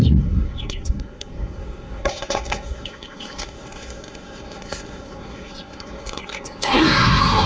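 Dry twigs and brush snapping and rustling as kindling is gathered and pushed into a small folding wood-burning stove: scattered sharp cracks, then a louder rustle about six and a half seconds in. A brief low rumble at the start.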